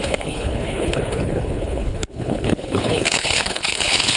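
Loud, continuous roaring rumble of a fiery explosion, dropping out for a moment a little over two seconds in.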